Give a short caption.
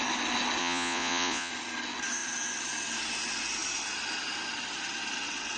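Corded electric drill switched on and running steadily, spinning an abrasive wheel in its chuck that grinds the flat face of a hand-forged knife blade. The motor hum and grinding hiss start suddenly and swell and ease several times as the blade is worked.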